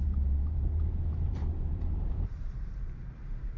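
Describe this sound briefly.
Car cabin noise while driving.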